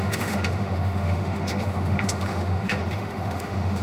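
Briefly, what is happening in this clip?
Steady low hum with a few scattered clicks and knocks.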